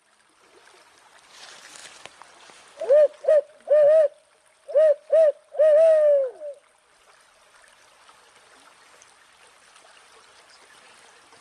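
Barred-owl hoot series in the 'who cooks for you, who cooks for you-all' rhythm, loud and close, starting about three seconds in: two short hoots, a doubled hoot, two more short ones, then a long hoot that slides down at the end. A stream rushes steadily underneath.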